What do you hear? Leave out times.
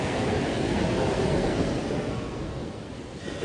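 Ocean surf breaking and washing up the sand in a steady rush, with wind buffeting the microphone.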